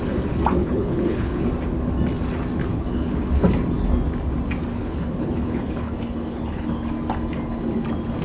enkhuizen: marina - the city, the country & me: marina berth
carillon in the distance
the city, the country & me: july 27, 2012